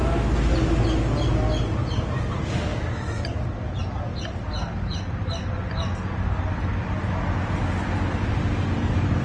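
Bird chirping: short high chirps repeated a few times a second, stopping about six and a half seconds in, over a steady low rumble.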